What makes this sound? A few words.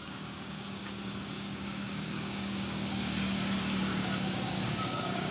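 vehicle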